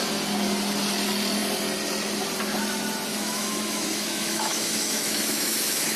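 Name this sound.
engine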